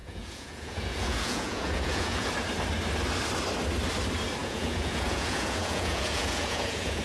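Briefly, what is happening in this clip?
Passenger train heard from inside the car.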